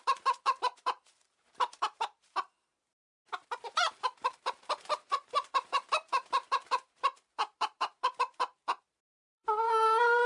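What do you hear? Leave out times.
Chicken clucking.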